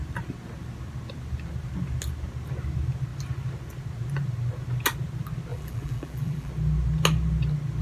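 Someone chewing a soft cream-filled donut bar with the mouth closed: scattered small wet mouth clicks, the sharpest about halfway and near the end, over a low steady hum.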